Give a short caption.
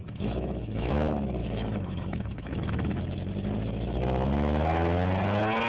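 1998 Chevy Metro's 1.3-litre four-cylinder engine through a SuperTrapp exhaust, under way on the road. After a quiet stretch with two short revs, it accelerates hard.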